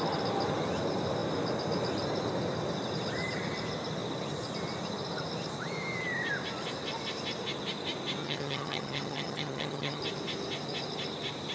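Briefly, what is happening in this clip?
Crickets and other insects chirping continuously in fast, pulsing trills.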